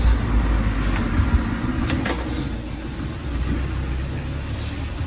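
Bosch PHO 2000 electric hand planer running as it is pushed along a wooden board, shaving the surface: a low, steady rumble with a couple of short clicks near the middle.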